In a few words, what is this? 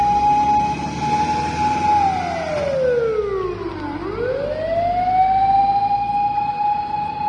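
fire truck siren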